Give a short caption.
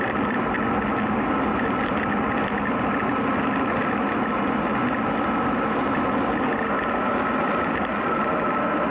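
Wind rushing over the microphone with steady road rumble and a fine, constant crackling rattle, from a camera moving fast down a paved mountain road.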